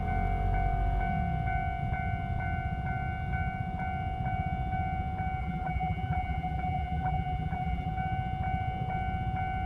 Deyu Rd., Pingzhen Dist., Taoyuan City - Railways
In the railway level road, Traffic sound, Train traveling through
Zoom H2n MS+XY